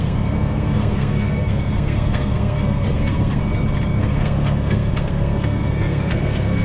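Tractor engine running steadily under load, heard from inside the cab, with a forage harvester chopping corn alongside. Scattered light clicks and ticks run over the drone.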